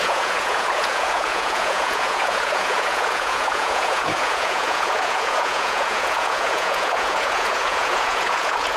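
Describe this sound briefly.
A small waterfall and a rocky stream running, a steady rush and trickle of water.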